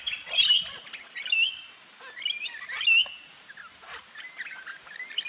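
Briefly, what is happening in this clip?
A flock of parrots, rainbow lorikeets and crimson rosellas, screeching and chattering over one another, with many short rising and falling calls.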